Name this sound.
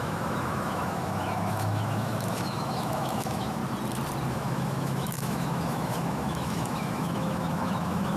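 outdoor ambience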